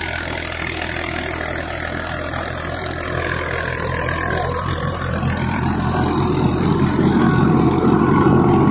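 Farm tractor's diesel engine running steadily under load, pulling a rotary tiller through dry, cloddy soil, together with the tiller churning the earth. The sound gets louder about halfway through.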